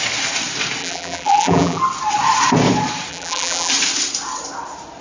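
Folded paper slips rustling as a hand stirs through them in a plastic bucket for a prize draw. Two sharp knocks come about a second apart, with a brief thin high tone between them.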